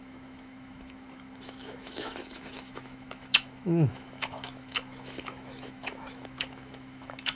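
A person chewing crisp raw long bean in the mouth, with scattered sharp crunches, the loudest a little under three and a half seconds in, and a short falling vocal sound just after. A steady low hum runs underneath.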